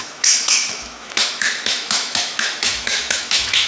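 Hand tapping the rim of a stainless steel drum sieve to sift semolina and 00 flour: sharp metallic taps, a few spaced ones at first, then a quick steady rhythm of about five a second.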